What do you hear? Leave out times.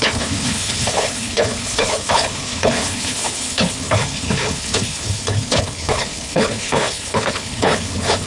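Metal spatula scraping and clacking against a large shallow metal pan as yellow noodles with beef and vegetables are stir-fried, over a steady sizzle.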